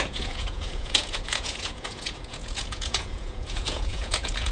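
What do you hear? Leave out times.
Plastic packaging crinkling and tearing in irregular crackles and rustles as a Captains of Crush hand gripper is unwrapped.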